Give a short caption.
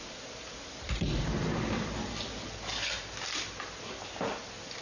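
Cardboard trading-card box and its paper inner wrapping being torn and peeled open by hand: scattered quiet clicks and crinkles.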